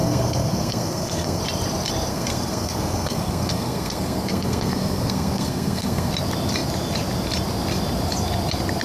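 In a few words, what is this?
hand handling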